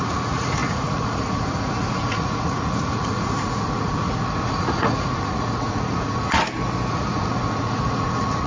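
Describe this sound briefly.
Steady mechanical hum from a running machine such as a fan.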